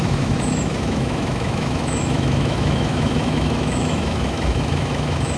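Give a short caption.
Isuzu Crosswind's engine idling steadily, a low rumble that swells and eases slightly.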